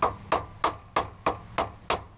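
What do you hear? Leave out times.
Hammer striking a screwdriver set against the fuel pump module's lock ring to knock the ring round and loosen it.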